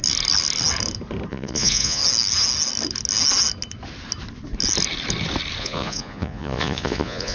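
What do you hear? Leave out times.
Fishing reel being cranked in spells with short pauses, retrieving a lure.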